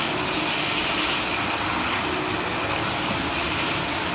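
Diced tomato and onion sizzling steadily in a hot frying pan with oil and a little water, being stir-fried with a silicone spatula.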